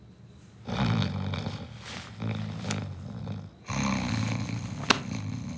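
A man snoring: three long snores in a row, the first starting about a second in, with a brief sharp click during the last one.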